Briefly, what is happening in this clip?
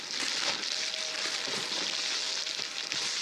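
Hands tearing and crumpling gift wrapping paper off boxes: a continuous papery rustle broken by sharper rips.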